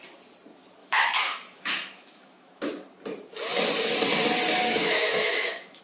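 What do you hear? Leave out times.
Plastic parts of a toy ride-on tricycle knocking and clattering as they are handled.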